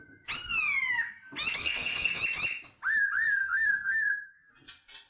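Black-throated laughingthrush (poksay Hongkong) singing loud whistled phrases: a falling slurred whistle, then a fast run of repeated notes, then four looping up-and-down whistles, with short pauses between the phrases.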